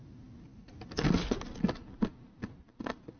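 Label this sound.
chewing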